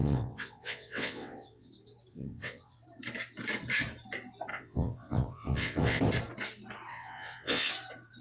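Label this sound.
rooster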